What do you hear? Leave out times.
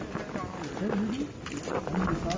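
Footsteps crunching and clicking on a stony dirt trail, with hikers' voices talking.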